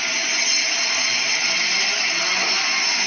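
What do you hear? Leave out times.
Band sawmill blade cutting lengthwise through a log, a steady high-pitched saw whine over the rush of the cut with the mill's motor running underneath.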